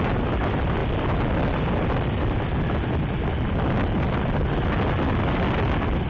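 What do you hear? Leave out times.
Motorcycle at speed on a track, heard from a camera mounted on the bike: a loud, dense rush of wind and engine noise.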